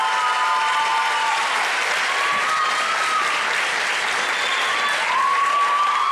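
Audience applauding, with long high voices calling out over the clapping several times.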